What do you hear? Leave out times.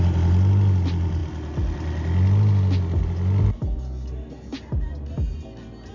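SSC Tuatara hypercar's twin-turbo V8 running at low speed as the car creeps along.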